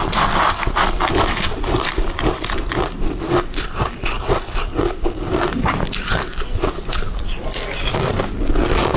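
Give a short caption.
Close-miked crunching and chewing of coloured frozen ice chunks, one crisp crunch after another, with no pauses.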